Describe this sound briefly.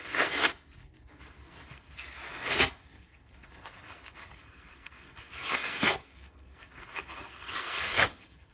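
Soapy, sliced microfiber car sponge being ripped apart by hand.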